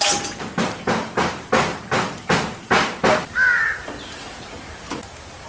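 Crow cawing: a run of about ten harsh caws at roughly three a second, then a short curving call about three and a half seconds in.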